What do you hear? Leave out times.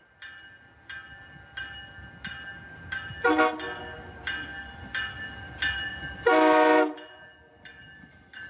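MBTA commuter rail diesel train sounding its horn as it comes through.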